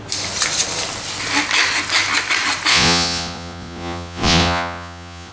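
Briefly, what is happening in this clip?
Food and dishes being handled on a kitchen worktop: rustling scrapes and small knocks.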